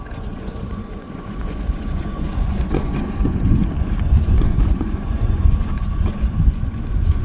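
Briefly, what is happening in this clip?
Wind buffeting the camera microphone and the tyres and frame of a Scott Voltage electric mountain bike rumbling over a dirt forest trail, with a faint steady whine underneath. There are occasional sharp rattles as it hits bumps.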